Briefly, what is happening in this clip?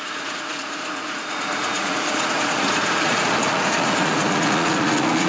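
New Holland tractor engine running steadily under load while pulling a working New Holland BB940 large square baler through a hay windrow.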